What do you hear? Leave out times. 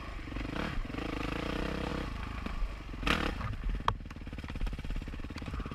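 Yamaha dirt bike engine, heard on board, pulling away and running along a rough forest trail, its revs rising and falling. Clattering and knocks from the bike run through it, with a couple of sharp clicks late on.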